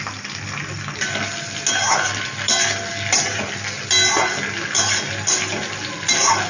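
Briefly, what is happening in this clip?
Cut ivy gourds (kuduri) sizzling as they go into hot tempered mustard oil in a wok.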